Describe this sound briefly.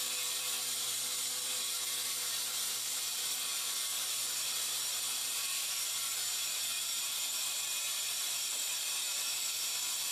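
Angle grinder cutting into a black granite countertop to open the hole for the sink, running steadily with a constant whine, while a vacuum hose held at the cut draws away the stone dust.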